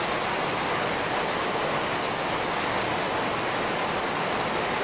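Steady, even hiss of background noise, with no clinks or knocks from the shaker.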